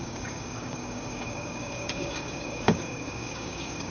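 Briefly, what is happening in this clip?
Crickets trilling steadily, a continuous high chorus.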